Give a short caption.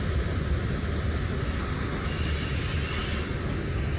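Freight train cars rolling past on the rails: a steady, low, unbroken noise of wheels and cars that neither builds nor fades.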